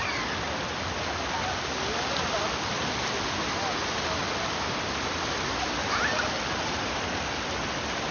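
Steady rush of shallow river water spilling over a flat rock ledge and running across a stony bed.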